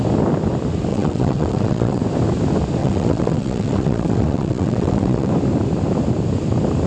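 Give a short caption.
Ocean surf breaking and washing up a sandy beach, a steady rush mixed with wind buffeting the microphone.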